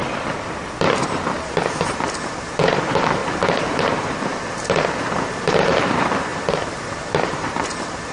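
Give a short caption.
Aerial fireworks display bursting in a continuous barrage.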